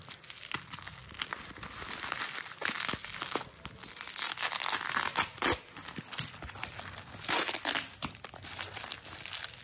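Bubble wrap and packing tape crinkling and tearing as they are pulled off a glass jar with effort: a steady run of irregular crackles, with louder rips about halfway through and again near the end.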